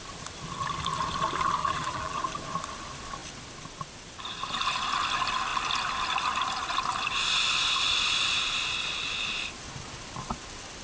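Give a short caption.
Scuba diver breathing through a regulator underwater: slow breaths.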